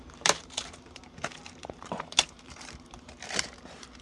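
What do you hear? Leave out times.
Cardboard parcel being opened by hand.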